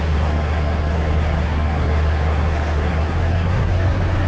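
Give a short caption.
Hoh River flowing past the bank as a steady, even rush of water.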